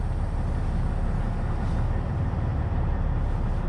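Inside a truck cab on the move: the truck's engine and road noise as a steady low rumble.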